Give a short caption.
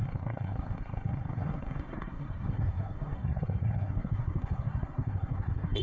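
Yamaha XSR155's single-cylinder engine running under way, heard from the rider's helmet, its pitch rising and falling with the throttle. Vehicle horns toot.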